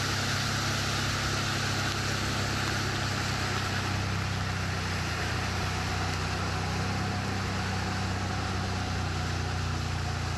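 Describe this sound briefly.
Speedboat engine running steadily at speed while towing a banana boat, over the rush of its churning wake.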